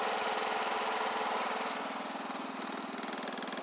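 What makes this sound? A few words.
tractor engine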